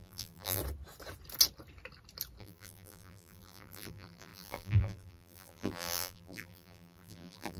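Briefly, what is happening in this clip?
Close-miked chewing and lip-smacking of two people eating fish and rice: irregular wet mouth clicks, with a few louder smacks.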